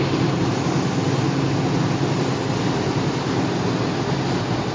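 Motorboat under way at speed: a steady engine drone under the loud rush of churning water from the wake.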